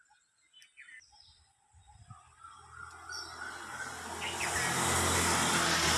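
A motor vehicle passing by: its engine hum and noise build steadily over a few seconds, are loudest about five and a half seconds in, then fade quickly. Faint bird chirps come before it.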